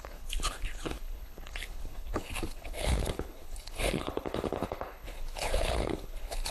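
Close-miked crunching of ice chunks coated in matcha powder, being bitten and chewed. About four seconds in, a bite brings a quick run of sharp cracks, followed by more crunching as the ice is chewed.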